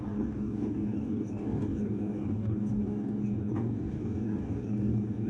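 Tram running along the street, heard from inside the cab: a steady low hum over the rumble of wheels on rails, with a few faint ticks.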